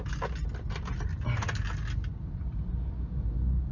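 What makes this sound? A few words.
car keys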